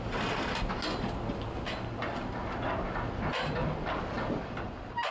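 Heavy machinery running with a steady low drone, with irregular metal clanks and knocks as steel boat stands are set under the hull.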